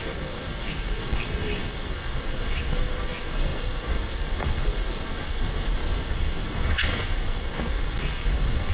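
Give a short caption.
A woodpecker calling near the nest: about nine sharp, short call notes at irregular intervals, each falling quickly in pitch.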